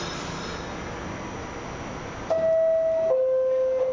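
Subway door-closing chime sounding inside an R46 car: two steady tones, the second lower, each under a second long, starting about two and a half seconds in. Before it there is the steady noise of the train standing at the platform. The chime is the signal that the doors are about to close.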